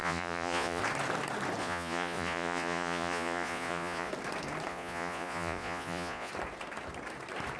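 A small audience applauding at the end of a piano piece. The clapping starts suddenly a moment in, is loudest at first and slowly eases off.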